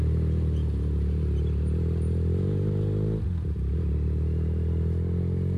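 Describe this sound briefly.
SRK 400 motorcycle exhaust running at a steady engine speed.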